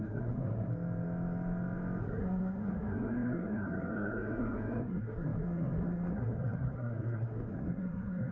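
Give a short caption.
Peugeot 306's 1.8 XU7JP4 four-cylinder engine on Jenvey individual throttle bodies, heard from inside the cabin under acceleration on track.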